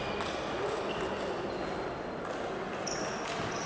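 Table tennis balls striking tables and bats: scattered sharp clicks, some with a short high ping, in a large hall.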